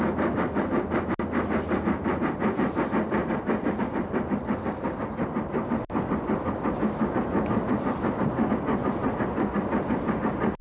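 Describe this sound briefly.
LMS Jubilee class three-cylinder 4-6-0 steam locomotive 5593 Kolhapur working a train as it approaches, its exhaust beating in a rapid, even rhythm.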